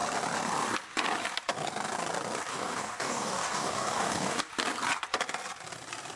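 Skateboard wheels rolling over brick paving: a loud, continuous rough rolling noise, broken by a few short gaps and knocks from the board.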